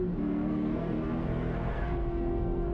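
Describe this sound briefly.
Race car engine at full track pace, heard from inside the stripped cockpit. Its pitch climbs steadily under acceleration and drops sharply a few times as the driver shifts or lifts, over a constant rush of road and wind noise.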